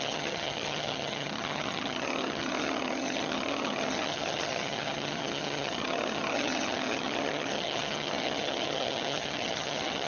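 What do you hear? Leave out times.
Enduro dirt bike engine running under load on off-road trails, its pitch rising and falling continuously as the throttle is opened and closed.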